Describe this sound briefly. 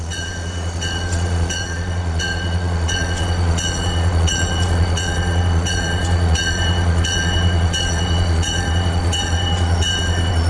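Passenger cars and a caboose rolling past with wheel-on-rail clatter. After a cut.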